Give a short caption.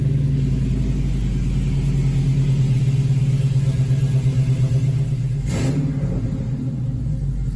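LS-swapped car's V8 engine just fired up after sitting over the winter, running at a steady idle.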